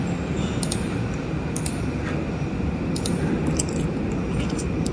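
Several faint, sharp computer mouse clicks, spaced irregularly, over near-silent room tone.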